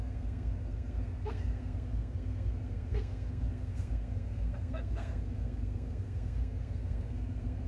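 Car engine running at a steady speed, a constant low rumble.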